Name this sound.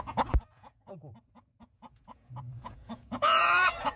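chicken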